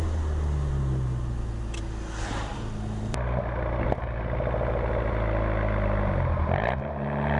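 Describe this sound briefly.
Alfa MiTo 1.4 T-Jet 120 CV turbo four-cylinder with a straight-through exhaust, heard from inside the cabin while driving. The engine note climbs in pitch and drops back again and again as the car accelerates, changes gear and lifts off.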